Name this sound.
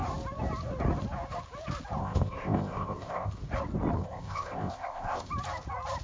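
beagle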